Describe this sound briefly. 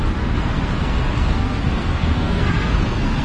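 Street traffic.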